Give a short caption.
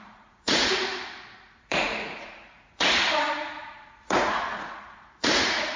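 Tap shoes doing heel steps on a wooden floor.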